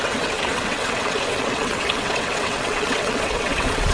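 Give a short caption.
Small mountain stream trickling and splashing among boulders into a pool, a steady rush of water. A few low thumps break through.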